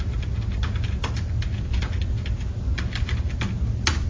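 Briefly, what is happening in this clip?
Computer keyboard typing: irregular key clicks over a steady low hum, starting after a brief silence.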